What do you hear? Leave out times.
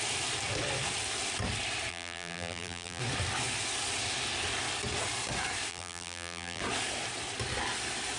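Okra, tomato and onion sizzling in a cooking pot while a spoon stirs them, with frequent clicks and scrapes of the spoon against the pot.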